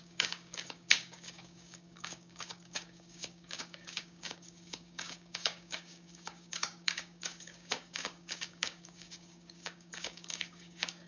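Tarot cards being shuffled by hand: an irregular run of soft card clicks and snaps, several a second, over a steady low hum.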